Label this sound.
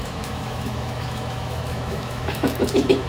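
water splash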